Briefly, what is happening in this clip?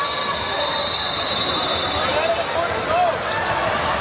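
A basketball being dribbled and bounced on a hardwood court, with many people's voices echoing around a large gym. A thin high tone comes and goes several times.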